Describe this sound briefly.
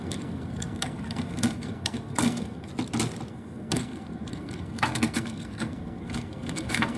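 Plastic clicks and snaps of miniature circuit breakers being unclipped from and pushed onto a DIN rail in a distribution board, irregular sharp clicks throughout, over a steady low rumble in the background.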